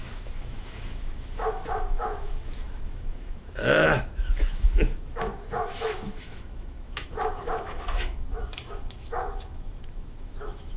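A dog barking in short runs of two or three barks every few seconds, with one louder, longer sound about four seconds in.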